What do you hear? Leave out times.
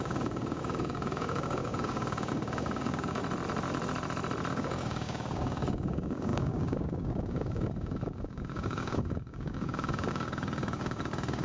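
Motorbike engine running steadily while riding along, mixed with wind rushing over the microphone.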